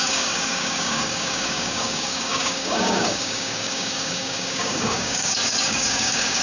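Milltronics TRM3016 CNC mill drilling a steel ring under flood coolant: a steady splashing and hiss of coolant over the running spindle and drill.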